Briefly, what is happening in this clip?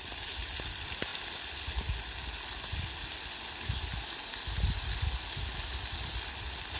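Steady, faint hiss of fine water drops falling on petunia leaves and grass.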